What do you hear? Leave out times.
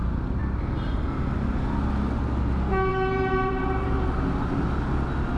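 Motorcycle and traffic engine noise in a road tunnel, a steady low rumble that gets louder inside the tunnel.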